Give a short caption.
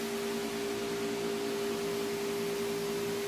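A steady humming tone at one pitch over a constant hiss, unchanging throughout.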